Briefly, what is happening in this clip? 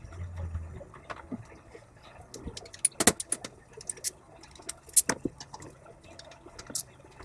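Scattered clicks and knocks of hand tools and metal parts being handled.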